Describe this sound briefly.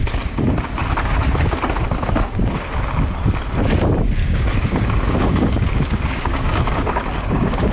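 Wind buffeting the microphone over the rattle of a downhill mountain bike ridden fast down a steep dirt trail, with irregular knocks from the bike and tyres.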